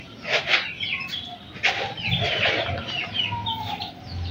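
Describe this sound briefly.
Young chicks peeping: many short, high chirps that fall in pitch, with a couple of brief rustles as grain feed is scattered on the ground.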